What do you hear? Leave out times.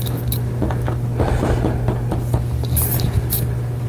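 Light clicks and clinks of small hard painting tools being handled.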